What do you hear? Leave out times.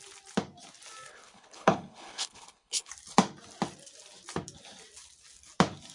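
Bare hand kneading mashed potato mixed with egg and chopped herbs in a ceramic bowl.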